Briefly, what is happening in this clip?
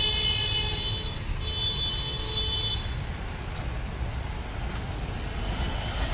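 Street traffic noise with vehicles passing, under a steady low rumble.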